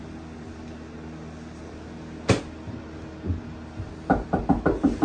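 Steady low hum in a small room, with one sharp click about two and a half seconds in. Near the end comes a quick run of short knocks or pulses, about six or seven a second.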